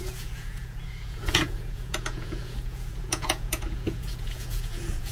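Screwdriver tightening the screws on a wiper motor housing: small irregular clicks and ticks of the tool and screws, a few at a time, over a faint steady low hum.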